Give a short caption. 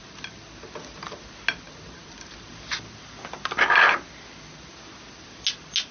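Small plastic cosmetic containers handled over a slime bowl.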